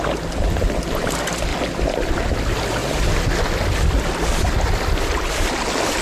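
Small waves lapping at the lakeshore, with wind rumbling on the microphone.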